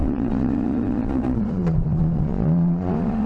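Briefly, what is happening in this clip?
Audi Sport Quattro S1's five-cylinder engine, heard from inside the cabin.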